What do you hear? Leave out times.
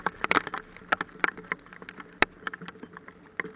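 Hailstones striking close by in a hailstorm: a dense, irregular run of sharp clicks and ticks, some much louder than others, over a steady low hum.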